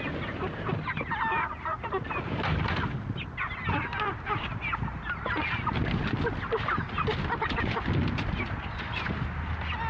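A flock of white meat chickens (broilers) in a movable pen clucking and chirping, with a few sharp knocks and clatters, the loudest about two and a half seconds in and again around seven and a half seconds in.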